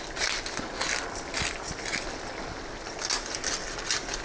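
Hand-twisted pepper mill grinding peppercorns: a string of short, crunching grinds, about two a second, with a brief pause midway.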